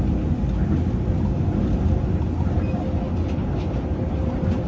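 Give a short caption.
Tokyo Monorail car running at speed along its elevated concrete beam, heard from inside the cabin: a steady low rumble from the rubber tyres on the guideway, with a faint steady hum over it.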